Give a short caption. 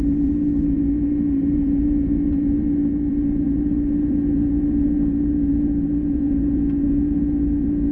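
Boeing 767 jet engines heard inside the passenger cabin at a window seat during the climb: a steady, even rumble with a constant hum held at one pitch.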